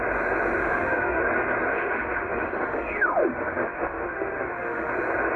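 Kenwood R-5000 shortwave receiver in lower sideband playing steady band noise as the dial is turned down through the 40 m band. Twice a whistle slides steeply down in pitch, once midway and again at the very end: station carriers beating through the passband as the tuning sweeps past them.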